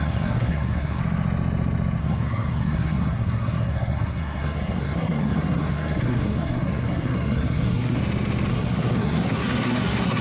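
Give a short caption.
John Deere D140 lawn tractor's 22 hp Briggs & Stratton V-twin engine running steadily just after starting.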